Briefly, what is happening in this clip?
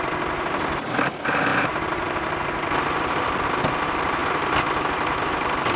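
Small electric motor of a homemade miniature toy tractor running with a steady whir as it drives the toy along.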